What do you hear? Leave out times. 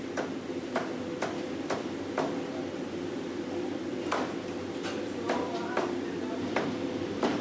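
A cleaver chopping a frog on a wooden chopping block.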